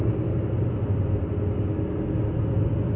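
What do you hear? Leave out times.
Steady low rumble of engine and road noise inside a car cruising on a highway.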